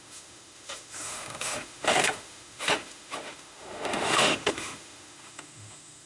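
Vaterra Ascender RC rock crawler driving over rock in several short bursts: its small electric motor and gears working and its tyres scraping on stone. The longest burst, near the middle, swells and then stops.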